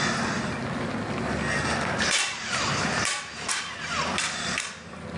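LED lightsaber blades clashing during sparring: about five sharp clacks between one and a half and four and a half seconds in, over a steady background noise.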